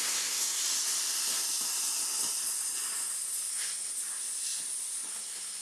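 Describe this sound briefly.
ArcCaptain Cut 55 ProLux air plasma cutter cutting through an aluminium bar.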